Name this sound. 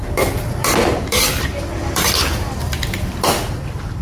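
wok spatula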